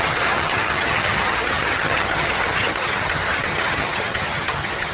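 Audience applauding, many hands clapping together, easing off near the end.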